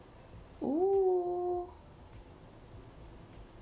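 A single vocal call about a second long, starting about a second in: it rises in pitch, then holds steady before stopping.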